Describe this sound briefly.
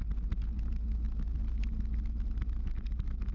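Steady low rumble of the motor vehicle that carries the camera, driving slowly uphill just ahead of the rider.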